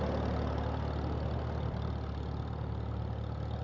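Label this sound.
tractor engine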